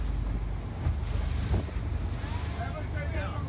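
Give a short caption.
Wind buffeting the microphone and water rushing along the hull of a moving fishing boat in choppy sea, a steady loud rumble, with voices.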